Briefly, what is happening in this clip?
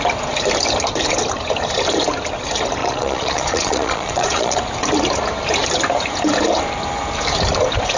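Water moving in a galvanised metal garden water tank: small irregular trickles and plops over a steady wash.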